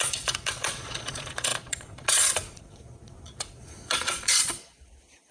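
Light metallic clicking and clinking of a small hand ratchet doing the final tightening of screws on an aluminium fuel pump mounting plate, in a few short runs that stop near the end.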